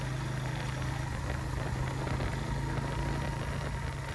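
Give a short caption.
Suzuki GS150's single-cylinder four-stroke engine running steadily under way.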